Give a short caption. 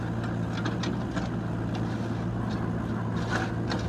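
Yanmar ViO35 mini excavator's diesel engine running steadily while the machine is worked.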